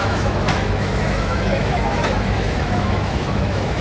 budapest, blaha lujza tér, supermarket
inside an hungarian, german supermarket, crowded with trolleys passing bye
international city scapes and social ambiences